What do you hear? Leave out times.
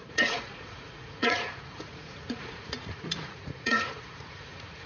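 Metal ladle scraping and knocking against a metal wok as a chicken and cauliflower stir fry is stirred, over a low frying sizzle.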